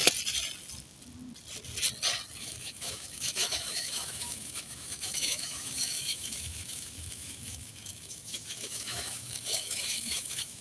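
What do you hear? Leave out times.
Plastic gloves and plastic bags rustling and crinkling as pieces of marinated pork are handled and pushed onto metal skewers, in short bursts throughout.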